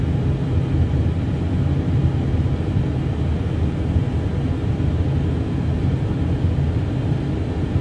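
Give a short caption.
Dometic RV furnace running: its blower fan pushes air out of the vent with a steady low hum and an even rush of air. The furnace is firing again now that its sail switch has been replaced.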